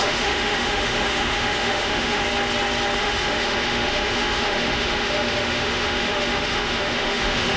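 Steady low background hum with several held tones that do not change. One light click comes just after the start.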